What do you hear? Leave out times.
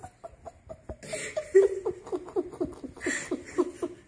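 A person laughing hard in quick repeated pulses, broken by a few sharp noisy gasps.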